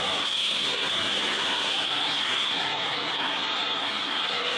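Loud, steady machine noise of a 5-ton forging hammer working hot steel, with a strong high hiss over a low hum and a few faint knocks in the first second.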